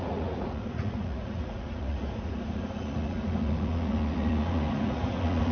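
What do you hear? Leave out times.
Classic cars driving slowly past over cobblestones, their engines running with a steady low hum.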